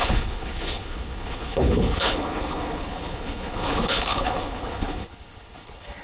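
A few sharp metallic clicks and knocks from a T-handle tool working a bolt at the scooter's wheel hub and brake, with a heavier knock about one and a half seconds in and a short cluster of clicks around four seconds. It drops to quiet room tone near the end.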